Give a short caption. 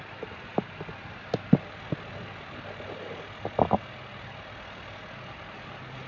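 Steady low hum.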